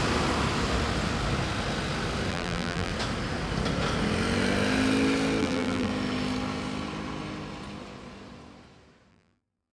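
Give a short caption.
Road traffic.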